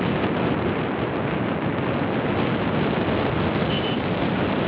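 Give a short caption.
Steady rush of wind over the microphone of a moving motorbike.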